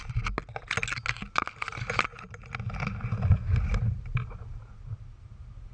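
Wind buffeting the camera microphone as a steady low rumble. From just after the start until about four seconds in, a flurry of sharp clicks and rustling sounds rides over it.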